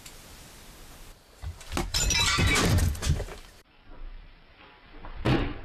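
A crash: something falls and clatters with a glassy, ringing sound for about a second and a half, and a single sharp knock follows about two seconds later.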